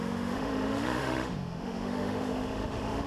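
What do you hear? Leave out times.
Dirt bike engine under way, heard from the rider's helmet.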